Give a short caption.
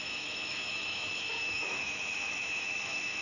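Hoover washing machine running in a suds lock, with too much foam in the drum: a steady mechanical run with a high whine, broken by a few sharp clicks and knocks.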